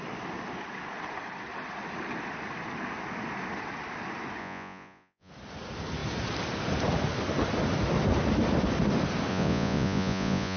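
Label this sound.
thunderstorm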